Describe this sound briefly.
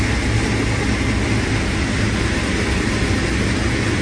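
New Holland combine running steadily while harvesting corn.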